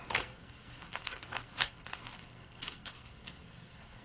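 Glued-on rhinestones and their backing being peeled off skin by hand: crinkling, tearing crackles with scattered sharp clicks. A sharp burst at the very start and another click near two seconds in are the loudest.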